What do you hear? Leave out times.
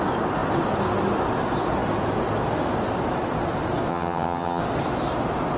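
Steady city traffic noise.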